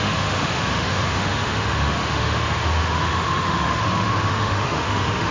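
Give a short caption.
Toyota 4Runner's 4.0-litre V6 idling with a steady low hum.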